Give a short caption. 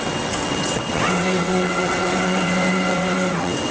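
2013 Autometrix Advantage plotter/cutter running, its servo motors whining as the gantry and tool head drive a rotary cutting wheel across sailcloth. A thin high tone comes and goes.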